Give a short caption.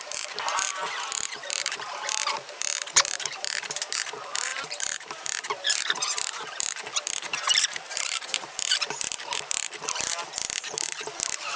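Steel mason's trowel scraping and tapping on clay bricks and wet cement mortar while bricks are laid, a rapid, irregular run of clicks and scrapes.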